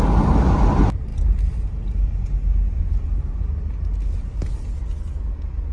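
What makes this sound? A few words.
car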